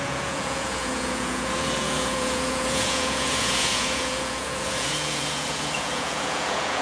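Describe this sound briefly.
The engine and hydraulics of a DOLL Tree Trimmer truck-mounted tree-felling crane running steadily as it swings a gripped section of trunk, its tone shifting a couple of times.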